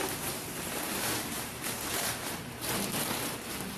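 Plastic poly mailer bag crinkling and rustling as it is torn open and the plastic-wrapped items inside are pulled about, in irregular crackles.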